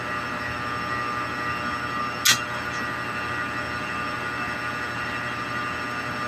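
A single short, sharp click about two seconds in, over a faint steady hum with a few thin high tones.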